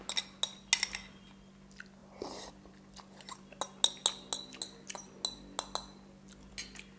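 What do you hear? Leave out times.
Close-miked eating: chewing and biting on instant noodles, with scattered sharp clicks of a metal fork and spoon against a ceramic bowl. A steady low hum runs underneath.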